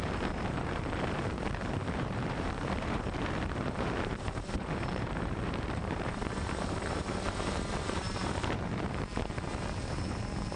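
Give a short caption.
DJI Phantom quadcopter's electric motors and propellers whirring steadily, heard from the camera on the drone itself, with air rushing past the microphone.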